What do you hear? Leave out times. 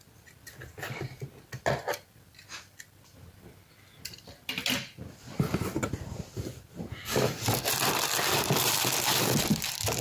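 Plastic bubble wrap crinkling and rustling as it is handled, first in a few separate crackles.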